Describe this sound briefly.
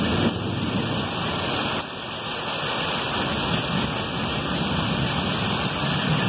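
Heavy thunderstorm rain falling steadily.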